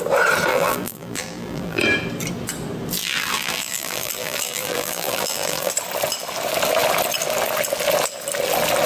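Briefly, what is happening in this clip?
Beaten egg sizzling in hot oil in a nonstick wok, with a spatula scraping and stirring as it scrambles.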